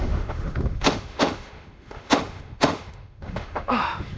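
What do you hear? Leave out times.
Dozens of pistol shots from a competition handgun, fired in fast pairs and strings.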